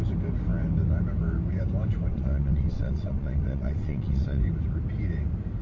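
Car driving on a road: steady low road and engine rumble heard from inside the car, with a faint voice talking over it.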